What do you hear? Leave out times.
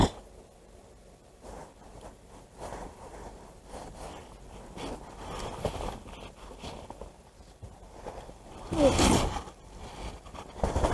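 Scattered handling noises from an angler working a baitcasting rod and reel with gloved hands.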